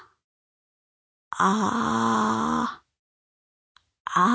Say Aaaaaah
Quiet 'Aaaaah' sounds, like you would make with a doctor or dentist looking down your throat. Recorder is female.
doctor, vocal, voice, nonverbal, female, speech, vocal-request, dentist, woman, girl